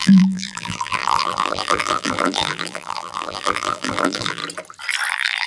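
An ice cube knocks into a glass tumbler with a short ring, then liquid is poured over ice, with dense crackling and clinking of ice and a rising filling tone. A soft hiss follows near the end.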